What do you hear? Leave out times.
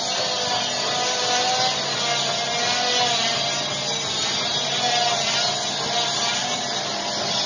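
Continuous abrasive grinding and rubbing of a power tool working metal, with a faint wavering whine.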